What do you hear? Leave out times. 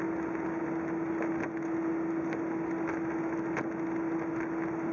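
Steady cabin drone of an Airbus A319 taxiing with its jet engines running, heard from inside the cabin. A strong steady hum sits over a broad rushing noise, with a few faint clicks here and there.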